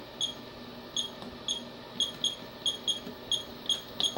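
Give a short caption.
Front-panel button beeps of a Pentax EPK-700 endoscope video processor: about twenty short, high-pitched beeps, one for each press of its panel buttons as the brightness setting is stepped.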